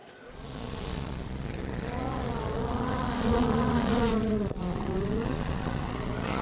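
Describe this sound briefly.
Hyundai i20 N Rally1 Hybrid rally car's turbocharged four-cylinder engine revving hard at full race pace.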